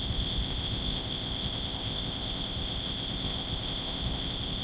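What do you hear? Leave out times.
Crickets trilling steadily, several high continuous trills layered together.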